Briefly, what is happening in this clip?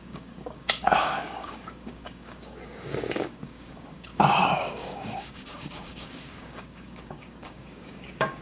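A person blowing on, and slurping from, a wooden ladle of steaming-hot ramen broth, in about four short breathy bursts.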